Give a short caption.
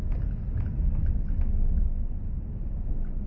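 Airbus A350 jet engines (Rolls-Royce Trent XWB) at takeoff power, heard from inside the cabin.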